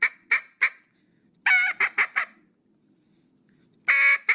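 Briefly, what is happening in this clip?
A TurboTeal hen teal call, a duck call, blown in short runs of quick, high-pitched quacks.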